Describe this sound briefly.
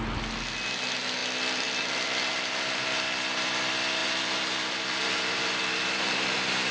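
A steady rushing noise with a low hum.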